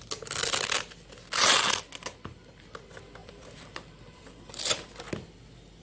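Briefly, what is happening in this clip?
Hook-and-loop (Velcro) fastenings of a radio's fabric protective cover ripping open as the cover is pulled off.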